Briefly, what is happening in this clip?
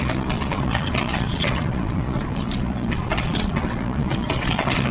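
Long zinc-plated round-head Phillips machine screws clinking against each other as they are shuffled in a hand: scattered light metallic clicks.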